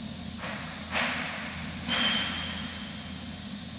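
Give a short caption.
MIG (gas metal arc) welding arc hissing and crackling as beads are laid on a steel crane truss, in runs.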